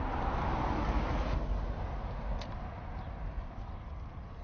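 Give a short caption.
A car passing on the road.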